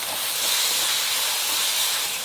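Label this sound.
frying onions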